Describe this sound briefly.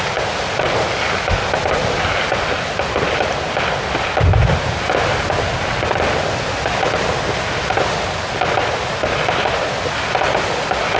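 Fireworks display: aerial shells bursting in a quick, irregular run of sharp bangs and crackles.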